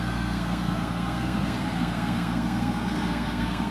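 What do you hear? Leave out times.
Diesel engine of a JCB 3DX backhoe loader running steadily as the machine pushes and levels soil with its front bucket.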